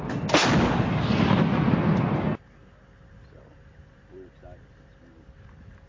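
Towed artillery howitzer firing a single round about half a second in: a sharp blast followed by a dense rumble that cuts off abruptly after about two and a half seconds.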